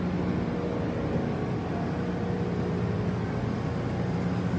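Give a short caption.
Automatic door-panel sanding machine running: a steady motor hum with a constant low tone, under the hiss of its rotating abrasive brush heads sanding the panel surface.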